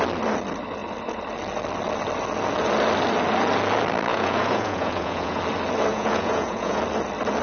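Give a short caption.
Motorcycle engine running while the bike is ridden, mixed with wind noise rushing over the bike-mounted microphone.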